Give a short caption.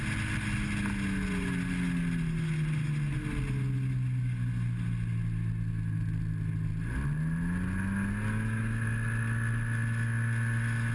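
Yamaha TMAX maxi-scooter's parallel-twin engine running at high, steady revs under load, held there by its CVT, over rushing wind.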